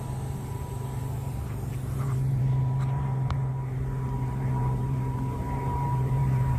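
Steady low drone of a single-engine Cessna propeller plane, growing slightly louder as it approaches.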